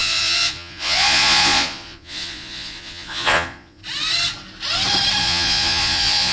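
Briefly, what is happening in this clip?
Lego Mindstorms servo motors whirring with gear chatter in start-stop runs as the robot's gantry travels along its rails.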